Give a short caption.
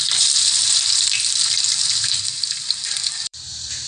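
A fritter of tiny shrimp batter frying in a pan of hot oil.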